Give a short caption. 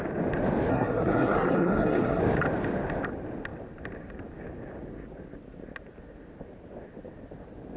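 A snowboard carving turns through powder.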